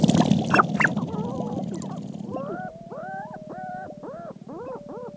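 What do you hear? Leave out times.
Sharp-tailed grouse displaying: a dense, fast rattle of stamping feet and tail feathers.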